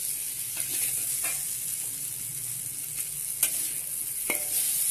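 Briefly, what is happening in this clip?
Diced food sizzling in a wide frying pan while a metal spatula stirs and tosses it, scraping and clicking against the pan.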